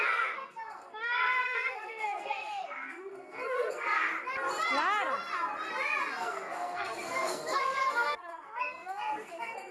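Several young children talking at once, their high voices overlapping in a continuous busy chatter.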